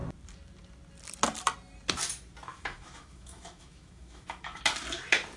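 Plastic packaging crinkling and tearing in short, sharp bursts, two clusters a few seconds apart, as something is unwrapped by hand. Before it there is a brief moment of steadier room noise.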